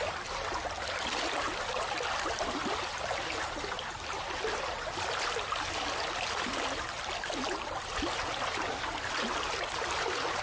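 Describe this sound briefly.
Steady running-water sound, like a flowing stream, with fine trickling detail and no pauses: the cover track of a subliminal audio.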